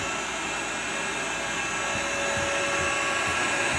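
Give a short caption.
Bissell CrossWave Pet Premier wet-dry vacuum running steadily with a high motor whine as it cleans a hardwood floor.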